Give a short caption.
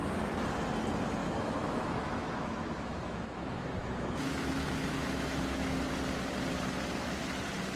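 Street traffic, with cars driving past.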